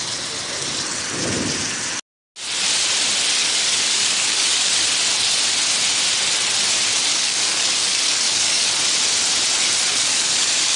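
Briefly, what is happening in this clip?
Heavy rain pouring down in a storm.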